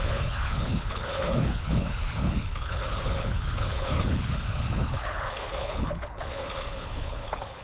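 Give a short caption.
Wind buffeting an action camera's microphone as a BMX race bike is ridden at speed round a dirt track.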